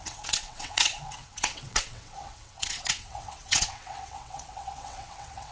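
Salt and pepper being shaken from a clear seasoning shaker over a pan of onions: a quick, irregular run of sharp clicks and rattles, about eight in all, from about half a second in. A steady faint tone runs underneath.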